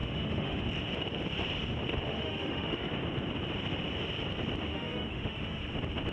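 Wind buffeting the microphone over the wash of water along the hull of a sailboat under way in choppy water.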